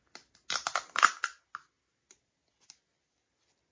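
A small plastic mica powder jar being handled, giving a quick run of light plastic clicks and taps in the first couple of seconds and then two faint ticks.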